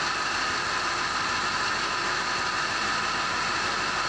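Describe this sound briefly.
Marine diesel engines running steadily in a ship's engine room: a loud, unchanging machinery din with a constant high hum over it.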